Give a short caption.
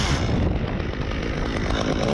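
Top-handle chainsaw cutting through wood, run up to full throttle in four bursts with rougher, lower running between them.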